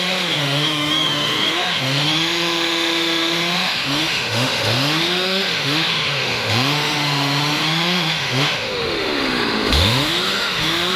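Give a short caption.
Stihl MS 660 two-stroke chainsaw running near full throttle as it cuts through a felled trembesi (rain tree) trunk.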